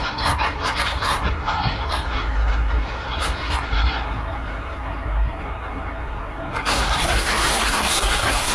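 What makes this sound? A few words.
leaf rustling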